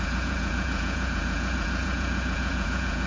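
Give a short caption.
A steady, unchanging mechanical drone with a deep low hum, like a motor or engine running at idle.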